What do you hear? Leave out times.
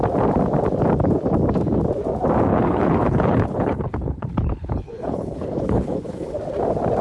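Wind buffeting the microphone, loud and coming in gusty surges.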